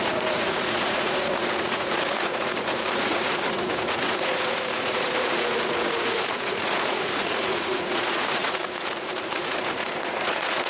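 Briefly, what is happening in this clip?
MAN Lions City Hybrid bus heard from inside as it manoeuvres on electric drive.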